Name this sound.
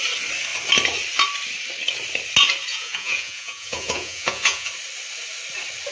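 frying food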